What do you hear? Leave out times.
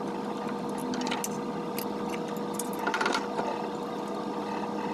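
Scattered metallic clicks and clinks as a lathe's four-jaw chuck is handled and turned by hand, over a faint steady electrical hum.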